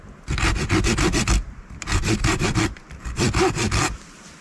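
Hand saw cutting wood: three runs of quick rasping strokes, about six a second, with short pauses between them and one last stroke near the end.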